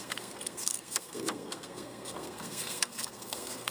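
Paper pages of a printed booklet being handled and turned, with soft rustling and a few sharp clicks.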